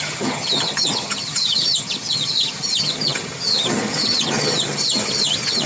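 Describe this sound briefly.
A brood of baby chicks peeping continuously in short, high, falling chirps, with a mother hen clucking now and then and small taps of beaks pecking on a hard floor.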